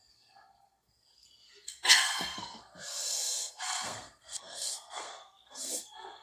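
A person's loud, breathy gasp about one and a half seconds in, after a gulp of cold cola, then a long breathy exhale and a few shorter breaths.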